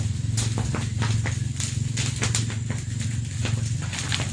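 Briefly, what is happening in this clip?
A pile of dry banana leaves burning in the open, crackling and popping irregularly, over a steady low hum.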